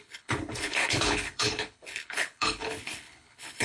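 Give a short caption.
Ice cubes poured from a bag clattering into a glass blender jar, in four bursts with short gaps between, the first the longest.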